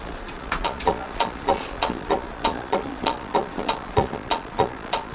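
Regular ticking in a tram driver's cab, about three ticks a second with a short ringing tone in each, starting about half a second in, over a low steady hum.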